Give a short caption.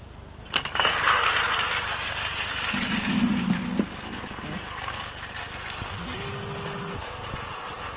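Battery-powered Takara Tomy Plarail toy trains running on plastic track: a steady gear-motor whir with a clattering rattle.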